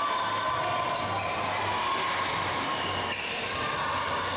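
Echoing sports-hall ambience between volleyball rallies: scattered players' voices and movement on the court, under a steady low hum.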